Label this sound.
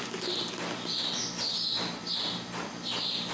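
bird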